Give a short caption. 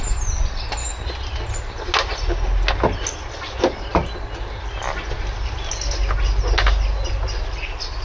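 A few faint, sharp clicks and taps of a BMW F10 M5's plastic airbox cover being handled and worked down over a new panel air filter, against a quiet background.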